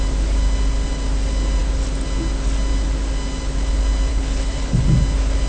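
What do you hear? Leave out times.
Steady low hum and rumble with a faint high electrical whine, and a few faint ticks scattered through it; no distinct sound event.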